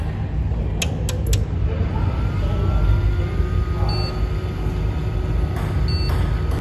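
Agilent 8163A lightwave multimeter powering up: three quick clicks about a second in, then a rising whine that levels off into a steady tone as it starts running, with two brief high beeps around three and a half and five and a half seconds in, over a steady low rumble.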